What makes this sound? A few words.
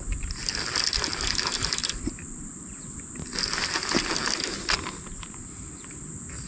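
fishing reel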